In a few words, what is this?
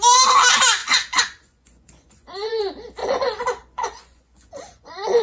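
baby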